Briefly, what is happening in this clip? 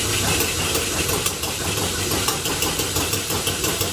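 Home-built Scotch yoke engine being turned over by a motor through a belt on its first trial run.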